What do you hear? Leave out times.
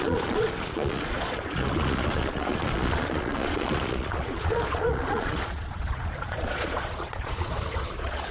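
Water sloshing and splashing irregularly as someone wades through floodwater, over a steady rush of moving water.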